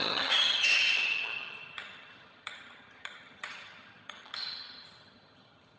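Sharp clicks of a table tennis ball: two loud hits in the first second, then a series of fainter, irregularly spaced bounces that die away over the next few seconds, each with a short ringing echo.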